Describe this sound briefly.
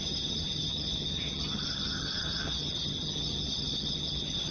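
Night insect chorus: crickets calling steadily at a high pitch.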